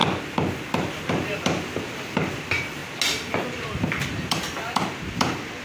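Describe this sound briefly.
Butcher's cleaver chopping bone-in mutton on a round wooden log block.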